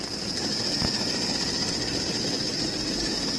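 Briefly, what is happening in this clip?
Hornby OO gauge BR Class 4F 0-6-0 model locomotive running with a train of coal wagons: the small electric motor gives a steady high whine and the wheels clatter on the track.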